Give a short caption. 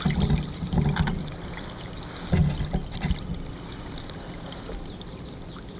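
Kayak paddle strokes.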